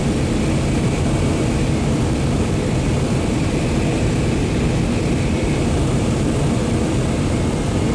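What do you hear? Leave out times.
Light aircraft's piston engine and propeller running steadily, heard from inside the cockpit on the approach to land, with airflow noise over the cabin.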